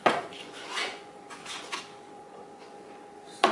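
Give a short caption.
Things being handled and set down on a wooden tabletop: paper rustling and irregular knocks.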